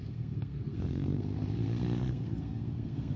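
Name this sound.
dirt bike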